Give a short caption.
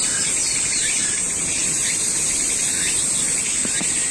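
Steady high-pitched outdoor insect chorus, with short falling chirps repeating throughout.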